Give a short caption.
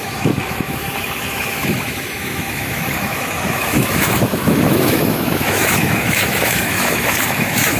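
Massey Ferguson 241 tractor's diesel engine running steadily in the distance, with an even low hum.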